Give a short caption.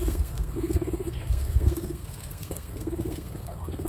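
Guinea pig purring.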